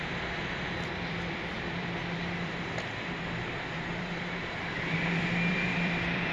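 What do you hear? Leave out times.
Steady low hum and hiss of subway machinery.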